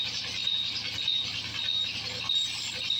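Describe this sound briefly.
Large wheeled band saw running and cutting through log sections.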